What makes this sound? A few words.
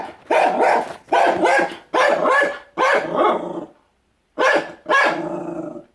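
dog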